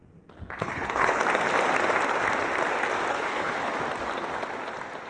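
Audience applauding: the clapping breaks out about a second in, holds steady, then thins out and fades near the end.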